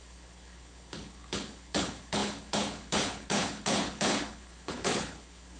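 A hammer striking a wooden stretcher bar frame about eleven times in quick, even succession, roughly two and a half blows a second, with a short pause before the last two.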